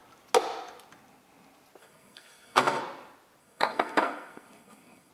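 A mallet driving a punch against the connecting rods of a Toyota 2JZ engine block during teardown. There are four sharp metallic knocks spread across a few seconds, each followed by a short ringing decay.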